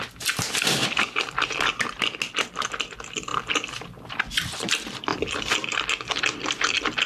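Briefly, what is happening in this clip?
Close-miked eating sounds: a person chewing and gnawing mala-stir-fried pig's trotters around their many small bones, heard as a steady stream of irregular short wet clicks and crunches.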